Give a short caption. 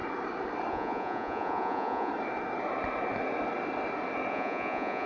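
Piranha PVC-4004 12-volt handheld car vacuum running steadily: a high motor whine over rushing air as it sucks up grit and dust from the floor carpet.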